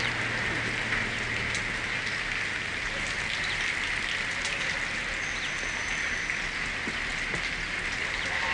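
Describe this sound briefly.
Steady, quiet outdoor ambience.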